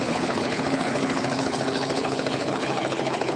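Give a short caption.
Robinson light helicopter's piston engine and two-blade main rotor running steadily close by, through lift-off into a hover, flight and back on the landing pad with the rotor still turning.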